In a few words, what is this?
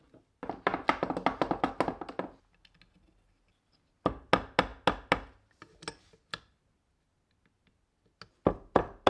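hammer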